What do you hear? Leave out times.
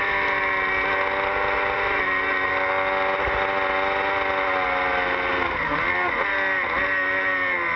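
Yamaha YZF-R6's inline-four engine running at high revs on a racing motorcycle.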